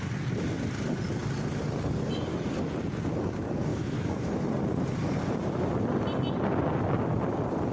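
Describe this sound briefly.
Motorcycle engine running steadily in street traffic.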